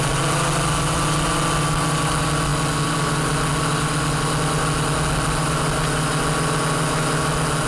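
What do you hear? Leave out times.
Quadcopter drone's electric motors and propellers humming loudly, heard through the drone's own microphone.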